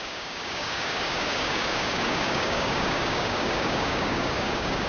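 Rocket exhaust noise from SpaceX Starship SN10's three Raptor engines at full thrust during ascent: a steady, rushing noise that grows louder about half a second in.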